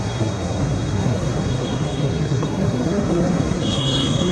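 Floodwater rushing steadily along a concrete storm-water drain, running high after heavy rain. A faint high-pitched tone joins near the end.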